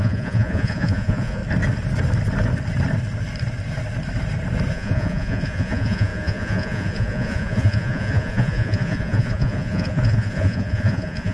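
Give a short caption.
Jeep Wrangler JKU Rubicon driving off-road, heard from under the chassis: a steady rumble of tyres, drivetrain and engine with wind on the microphone.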